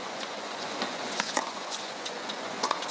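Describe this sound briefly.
Tennis rally on a hard court: sharp, irregular knocks of the ball off the rackets and off the court, over a steady murmur from the stadium crowd.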